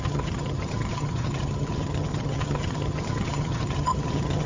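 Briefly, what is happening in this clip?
Film countdown leader playing on a TV.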